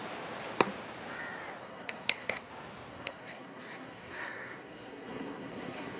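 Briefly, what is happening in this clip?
Crows cawing several times, with a few sharp clicks and knocks from knife and utensil work.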